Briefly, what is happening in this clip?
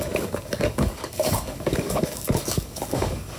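Handling noise: irregular light knocks and rustles as cardboard toy boxes are moved about and set down on a soft bedspread.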